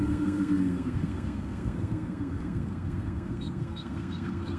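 Kubota PRO75G combine harvester's diesel engine running steadily under working load while it harvests. A faint, high, regular ticking, about three a second, starts about three and a half seconds in.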